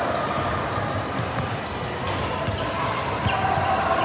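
Basketball game noise on an indoor court: a ball bouncing on the floor amid steady background voices.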